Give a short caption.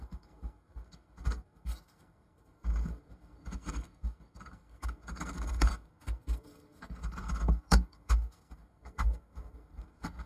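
Irregular scraping, rubbing and clicks as old display adhesive tape is worked off the edge of an iMac's aluminium housing, with low handling thumps.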